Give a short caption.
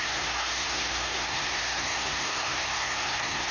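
Slices of Japanese sweet yam (camote) frying in shallow oil in a pan: a steady sizzle, with a few faint pops.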